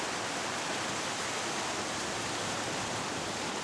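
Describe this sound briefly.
Ocean surf breaking and washing over a rocky beach: a steady, unbroken rush of waves.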